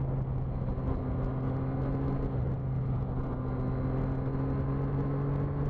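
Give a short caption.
Motorcycle engine running steadily at highway cruising speed, with wind and wet-road tyre noise.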